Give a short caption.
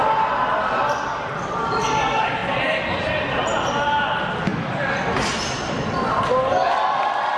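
A basketball bouncing on a hardwood court, with sharp thuds scattered through, under steady shouting and chatter from players and onlookers echoing in an indoor sports hall.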